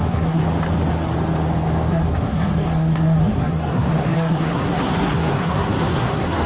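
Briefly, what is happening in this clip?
Boat's single engine running steadily with a low hum, over water rushing past the hull and wind on the microphone.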